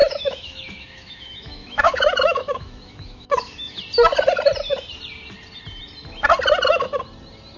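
A bird gobbling: four rapid, rattling gobbles about two seconds apart.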